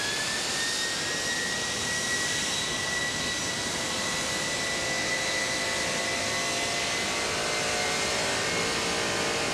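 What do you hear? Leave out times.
Jet engines of an MD-10 freighter running on the ground during an engine run-up test.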